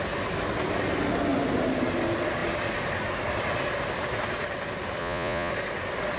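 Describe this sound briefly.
ICE high-speed electric train approaching and passing close by at speed.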